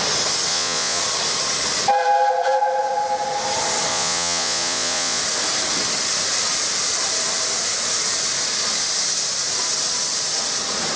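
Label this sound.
steam locomotive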